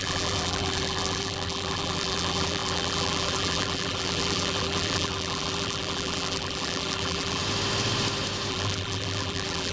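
Electric grinder motor running steadily, spinning a printer stepper motor that is working as a generator, with a continuous mechanical hum.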